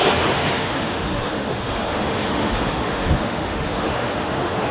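Sea surf washing and breaking against a rocky shore, a steady rushing hiss, with wind buffeting the microphone.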